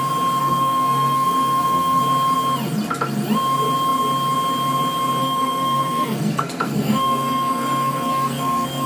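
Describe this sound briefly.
Stepper motors driving the axes of a homemade CNC router on a Proxxon KT150 cross table.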